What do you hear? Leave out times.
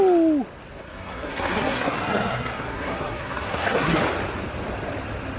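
Small waves washing in over sand, the noise swelling and easing in several surges.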